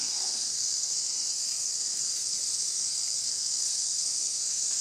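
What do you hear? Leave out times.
Steady high-pitched chorus of insects, with a few faint scattered rustles and clicks.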